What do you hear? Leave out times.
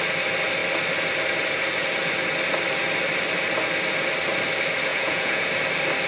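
Metal lathe running steadily with a whine from its gearing while a 7/64-inch twist drill in the tailstock chuck bores through the spinning valve-guide stock.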